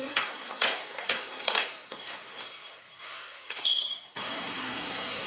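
Scattered sharp clicks and knocks, with a bright ringing clink about three and a half seconds in. Then an abrupt cut to steady city traffic noise.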